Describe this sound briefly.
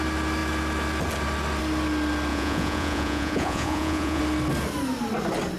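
Diesel engine of a WhiteGMC WXLL rear-load garbage truck idling.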